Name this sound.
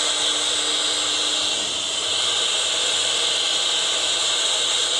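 CNC router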